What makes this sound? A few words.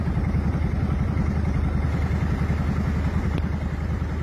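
vehicle engine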